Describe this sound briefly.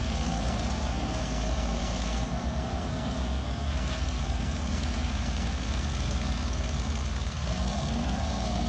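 Heavy diesel engines of several antique crawler dozers running under load as they push dirt, with engine pitch rising and falling a few times as the machines work.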